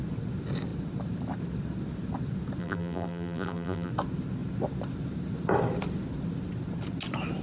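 A man drinking root beer from a glass: faint small mouth and swallowing clicks over a steady low room hum, then one sharp knock about five and a half seconds in as the glass is set down on the desk.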